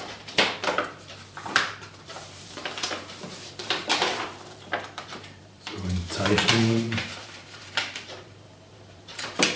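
Paper instruction leaflets and a clear plastic packaging tray being handled and unfolded: rustling with repeated sharp crackles. A short vocal murmur comes about five and a half seconds in.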